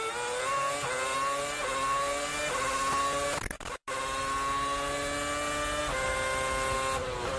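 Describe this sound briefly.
Formula 1 V8 engine at high revs.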